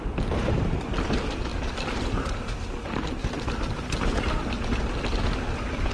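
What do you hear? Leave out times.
Wind rushing over an action camera's microphone as a mountain bike descends a dirt trail. Tyres run on dirt and rock throughout, with scattered knocks and rattles from the bike over bumps.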